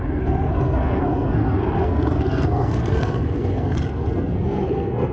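F-16 fighter jet's single engine heard in flight overhead: loud, steady jet noise that swells a little midway.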